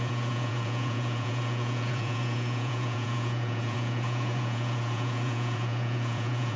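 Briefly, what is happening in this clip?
Metal lathe running, its tool cutting a back cut (a 30-degree chamfer) on the back of a VW intake valve head spun in a collet chuck. A steady motor hum underlies it, and a thin high-pitched ringing comes and goes several times, with two brief drops in loudness.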